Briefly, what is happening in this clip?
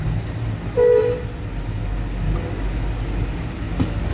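Steady low rumble of passing traffic.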